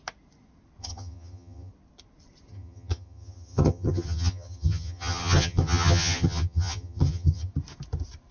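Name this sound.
filler spreader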